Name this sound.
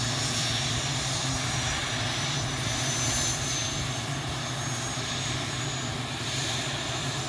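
helicopter engine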